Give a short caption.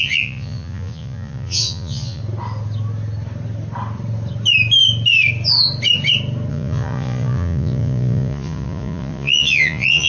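Orange-headed thrush singing loud.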